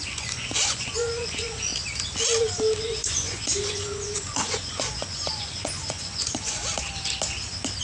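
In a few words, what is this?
chainsaw chain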